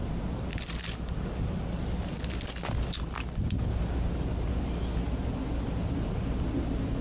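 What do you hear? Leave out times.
A lighter being struck and cannabis crackling as it burns during a hit, heard as scattered sharp clicks and crackles in small clusters over a steady low outdoor rumble.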